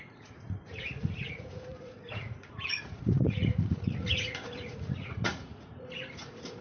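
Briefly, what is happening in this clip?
Aviary budgerigars chirping and chattering throughout, with several low, drawn-out calls in between.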